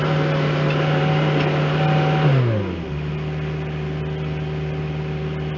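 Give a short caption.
New Holland skid steer loader's diesel engine running steadily at working throttle.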